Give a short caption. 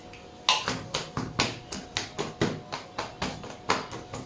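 Metal ladle and spoon clicking and knocking against a plastic container and the bowl as sticky chocolate biscuit mixture is scooped in and pressed down.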